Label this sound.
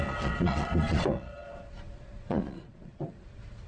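wooden boards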